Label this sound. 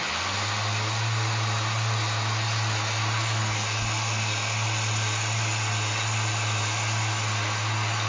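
supercharger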